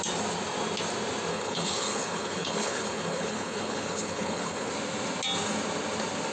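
Wooden spatula stirring a thick cream-and-mushroom sauce in a cast-iron pan, with a few sharp clicks as it knocks against the pan, the loudest about five and a half seconds in, over a steady low background noise.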